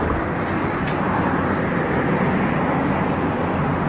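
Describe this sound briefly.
Steady outdoor background rumble with no distinct events.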